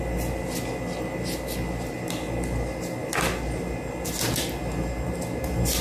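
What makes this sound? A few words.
spoon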